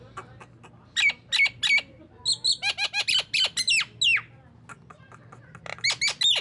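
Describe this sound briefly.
Common myna (jalak nias) calling in a string of bursts.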